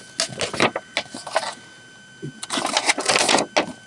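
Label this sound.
paper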